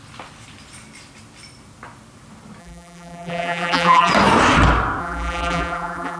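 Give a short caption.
Folding wooden attic ladder being pulled down and opened.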